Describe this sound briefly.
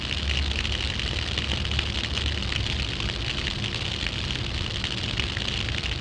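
Steady hiss with scattered crackles and clicks and a faint hum underneath: the surface noise of an old film soundtrack.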